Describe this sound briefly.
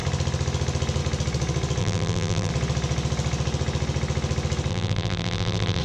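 Freshly rebuilt Briggs and Stratton model 23A single-cylinder engine running steadily on its first start.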